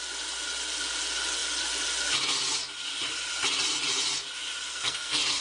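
Bathroom sink faucet running with compressed air forced through the supply line, water splashing into the basin and spurting in irregular surges through the second half. The air is blowing the last water out of the pipes to winterize them.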